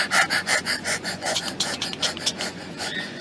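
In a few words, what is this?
panting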